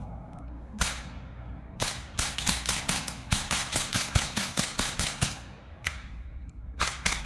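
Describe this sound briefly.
Electric gel-ball blaster pistol, a Glock G17 replica, firing in rapid strings of sharp snapping shots with short pauses between strings.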